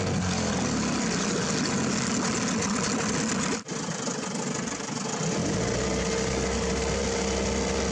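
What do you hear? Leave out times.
Small outboard kicker motor running on a pontoon boat's transom, in gear and pushing water.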